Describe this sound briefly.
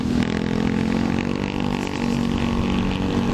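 Engine of a moving vehicle running over steady road and wind noise. The engine pitch climbs and drops several times as it speeds up and slows.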